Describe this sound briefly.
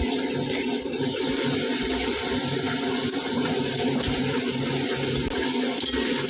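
Bread cubes frying in hot oil in a frying pan: a steady, fairly faint sizzle, with a few sharp clicks as a slotted spoon stirs them.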